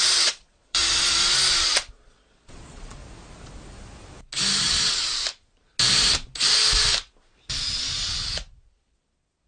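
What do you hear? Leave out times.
Makita cordless drill boring the bridge and string-through holes in a walnut guitar body. It runs in about seven short bursts with a slightly wavering whine, each cut off suddenly.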